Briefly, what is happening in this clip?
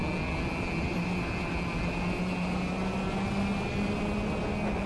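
Two-stroke racing kart engine heard onboard at speed, holding a high, steady note.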